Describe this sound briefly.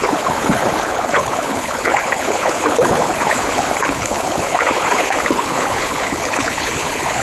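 Kayak paddling on a calm river.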